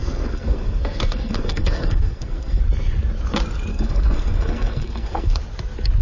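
Mountain bike rolling fast over a dirt singletrack: a steady low rumble of tyres and wind on the microphone, with scattered clicks, knocks and rattles from the bike over bumps.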